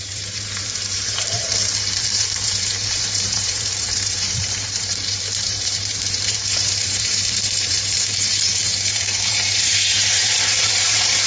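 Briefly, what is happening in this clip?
Floured cusk fillets frying in hot oil in a cast-iron skillet.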